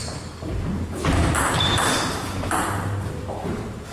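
Table tennis ball clicking sharply off the bats and table during a rally, several quick ringing pings in the first three seconds, then fading.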